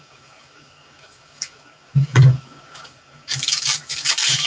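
A thump about two seconds in, then the foil wrapper of a Panini Select basketball card pack being torn open and crinkled, with irregular rustling and crackling that grows louder toward the end.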